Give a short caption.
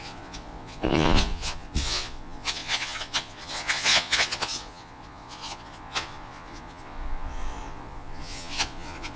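Foil wrapper of a Digimon Card Game booster pack crinkling as it is handled and cut open with scissors, in many short sharp crackles.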